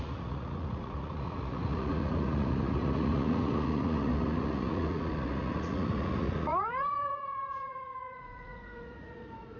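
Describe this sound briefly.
Fire engine's diesel engine running, growing louder as the rig pulls out.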